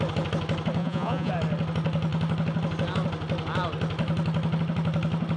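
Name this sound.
go-kart engine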